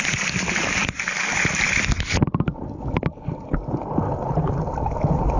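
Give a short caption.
Rushing, splashing water at a small waterfall pool.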